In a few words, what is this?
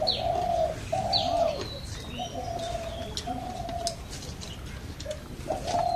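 dove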